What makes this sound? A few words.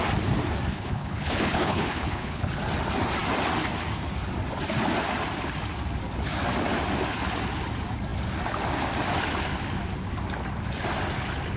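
waves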